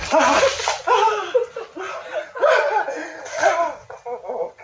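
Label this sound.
water splash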